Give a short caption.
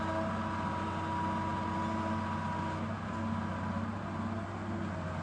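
Caterpillar 950F wheel loader's diesel engine working under load as the loader drives into a dirt pile and fills its bucket.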